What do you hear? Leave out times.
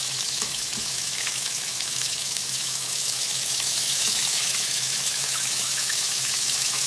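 Breaded chicken tenders deep-frying in hot oil: a steady, dense sizzle and crackle of bubbling oil.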